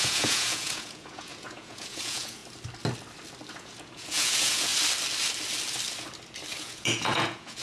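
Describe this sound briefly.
Food preparation handling: several bursts of rustling, broken by a few sharp knocks and clunks, as frozen fish steaks are handled and set into a glass baking dish.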